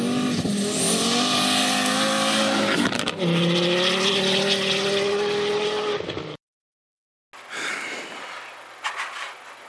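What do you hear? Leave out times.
Audi 80 quattro rally car racing flat out on gravel.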